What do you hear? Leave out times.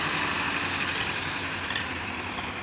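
Belarus tractors' diesel engines running hard, pulling a heavily loaded sugarcane trolley and blowing black smoke, with a fast, pulsing exhaust beat.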